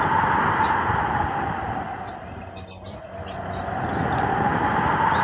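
Tropical-storm wind gusting through coconut palms and trees, a rushing noise that swells and eases twice.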